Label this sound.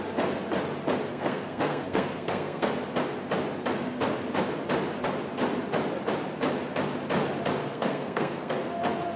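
hand drum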